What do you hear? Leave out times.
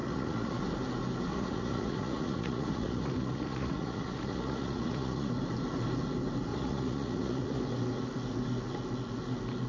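Steady running noise of a motor vehicle: an even engine hum over road and wind noise.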